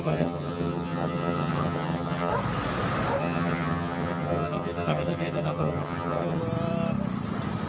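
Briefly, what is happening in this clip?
Busy street noise: a steady hum of vehicle traffic and running engines, with voices talking in short bursts now and then.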